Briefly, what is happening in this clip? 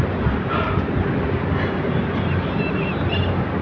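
Outdoor ambience.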